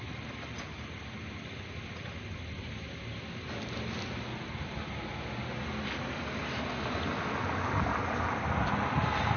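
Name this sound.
road traffic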